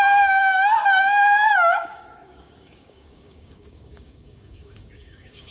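Asian elephant giving a high, squeaky call that lasts about two seconds, wavering slightly and dipping in pitch at the end.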